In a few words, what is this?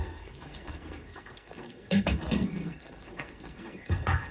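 butter churn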